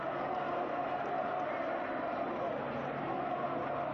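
Large marching street crowd: many voices blend into a steady, unbroken wash of noise.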